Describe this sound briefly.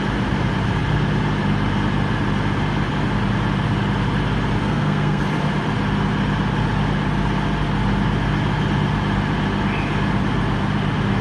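CrossCountry Class 221 Super Voyager diesel multiple unit standing at the platform, its underfloor Cummins diesel engines idling in a steady low hum.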